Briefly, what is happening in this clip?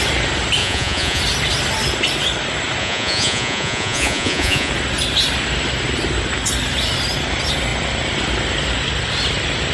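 Steady outdoor forest background noise with a low rumble.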